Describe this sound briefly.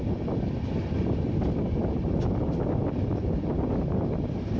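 Express passenger train pulling into a station: a steady, loud rumble of coaches running on the rails, with a few sharp clicks from the wheels.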